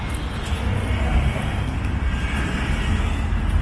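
Steady low rumble with an even hiss of outdoor background noise, with no distinct events.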